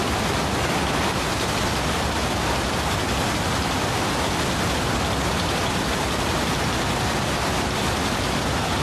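Water rushing steadily down the chute of a log flume ride, a constant even hiss.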